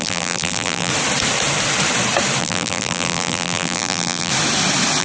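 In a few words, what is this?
crackling noise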